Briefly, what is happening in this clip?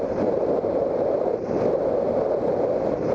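Steady, muffled in-flight noise of a Raptor 1600 electric FPV plane, picked up by its onboard camera: a constant rush of propeller and airflow with no change in pitch.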